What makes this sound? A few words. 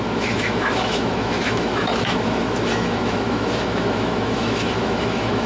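hand tools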